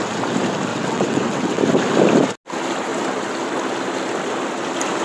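Floodwater splashing and rushing against the side of a vehicle moving through it. The sound drops out for a moment a little before halfway, then carries on.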